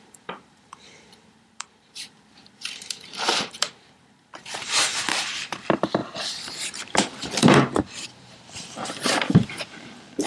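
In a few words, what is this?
cat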